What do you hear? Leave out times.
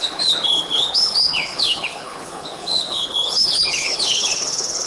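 Oriental magpie-robin (kacer) singing.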